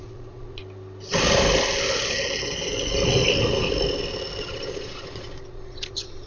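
Industrial sewing machine stitching a folded trouser hem in one run of about four seconds, starting about a second in, over the steady hum of its motor. A few light clicks follow near the end.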